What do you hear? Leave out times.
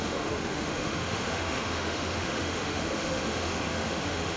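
Steady engine noise of idling emergency vehicles, a fire engine and an ambulance, with road noise.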